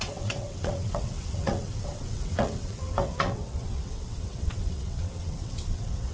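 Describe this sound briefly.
Bacon and diced shrimp sizzling in hot oil as they are stir-fried, a spatula scraping and knocking against the pan now and then.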